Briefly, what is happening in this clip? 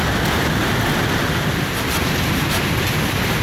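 Steady rush of flowing river water.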